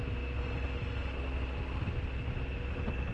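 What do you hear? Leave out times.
Motorcycle running steadily at cruising speed along a winding road, engine drone mixed with heavy wind rush on the microphone.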